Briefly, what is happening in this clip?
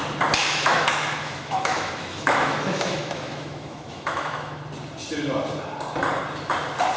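Table tennis balls clicking off tables, paddles and the floor, from more than one table in the hall, with people talking in the background.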